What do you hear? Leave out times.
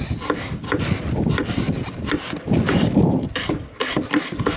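Chef's knife chopping potato on a bamboo cutting board.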